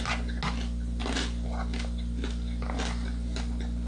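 A person eating: chewing, with a few short clicks in the first second and a half from a fork working food in a plastic bowl, over a steady low hum.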